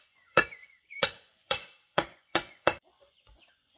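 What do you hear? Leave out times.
Hatchet blows on wood.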